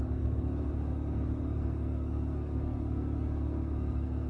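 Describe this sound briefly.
Kymco Quannon 125 motorcycle's single-cylinder engine running at a steady cruise of about 60 km/h, with wind rushing over the helmet-mounted microphone.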